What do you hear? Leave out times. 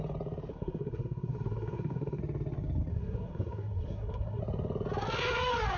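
African elephants calling: a long low rumble with a steady pitch.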